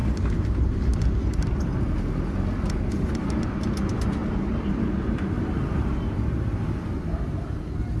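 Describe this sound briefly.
Engine and road noise inside the cabin of a small car with a Toyota 4E-series 1.3-litre four-cylinder engine, driving along steadily, the level rising and falling a little with speed.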